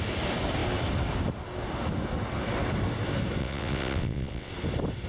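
Loaded freight wagons of a coke train rolling past on the rails, a dense steady rumble of wheels, with wind buffeting the microphone.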